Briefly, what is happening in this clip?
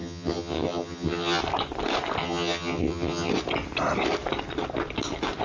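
Close-miked, wet chewing and biting of a cheeseburger: a dense, irregular run of smacks, squelches and small crunches.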